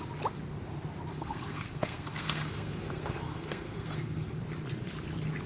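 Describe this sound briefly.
Insects droning steadily at one high pitch, with a faster pulsing chirp above it, over a low steady rumble and scattered small clicks.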